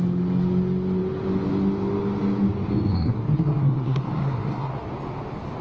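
Lamborghini Aventador's 6.5-litre V12 pulling away under light acceleration, its note rising slowly for about three seconds, then dropping with an upshift and fading as the car moves off.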